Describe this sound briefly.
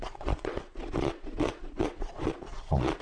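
Biting and chewing refrozen shaved ice close to a clip-on microphone: a dense, continuous run of sharp crunches and crackles.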